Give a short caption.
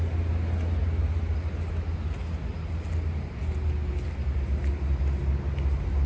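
Road traffic: motor vehicles passing with a steady low rumble.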